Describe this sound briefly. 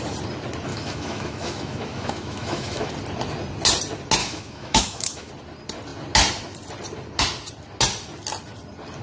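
Cleaver chopping a whole raw chicken in half on a cutting board. Quiet cutting and crackling first.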